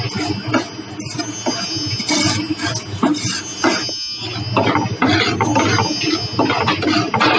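Semolina being stirred around a pan with a spatula: an irregular run of scraping and rustling grains, with a few sharper taps of the spatula against the pan.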